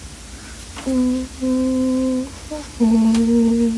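A young woman humming a slow tune in three held notes at a low, steady pitch: a short one about a second in, a longer one right after, and a long one from about three seconds in.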